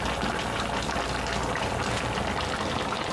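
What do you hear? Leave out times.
Pot of pork pochero boiling on the stove: steady bubbling with many small pops over a low, steady hum.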